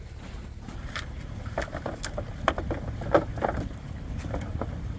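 Plastic recovery boards being shoved under a tyre into a bed of branches and snow: a run of short clatters, scrapes and twig snaps, loudest in the middle, over a steady low rumble.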